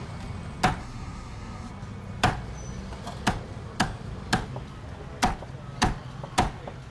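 A cleaver chopping down on a cutting board: ten sharp strokes, spaced unevenly at first, then coming about every half second.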